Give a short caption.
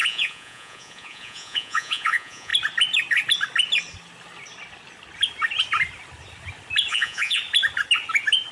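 Stripe-throated bulbul (merbah lekir) calling.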